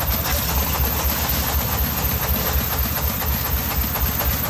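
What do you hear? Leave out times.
A công nông's single-cylinder diesel engine running steadily with an even, rapid chug.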